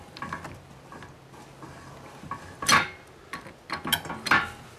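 A string of light clicks and clatters, with two louder sharp knocks about three seconds and four and a half seconds in.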